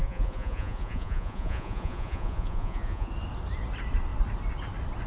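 Ducks quacking faintly now and then, over a low rumble of wind on the microphone.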